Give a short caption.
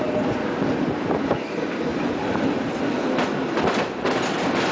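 San Francisco cable car running along its track: a steady loud rattling rumble.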